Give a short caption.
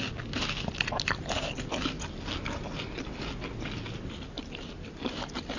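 Close-miked eating: crisp crunching bites and chewing of raw vegetables and fried pieces dipped in peanut sauce.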